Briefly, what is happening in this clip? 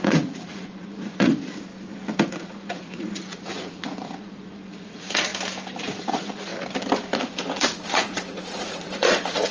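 Small cardboard product box being handled and opened by hand: scattered taps, scrapes, clicks and knocks of cardboard and packaging.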